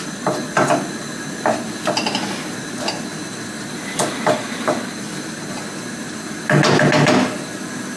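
Wooden spatula stirring zucchini noodles in a non-stick wok, with scattered light knocks of the spatula against the pan. Near the end comes a quick run of about five knocks, then one louder knock.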